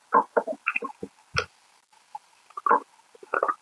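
A hardcover picture book being opened and its pages turned: a few short, soft handling sounds with one sharper click about one and a half seconds in.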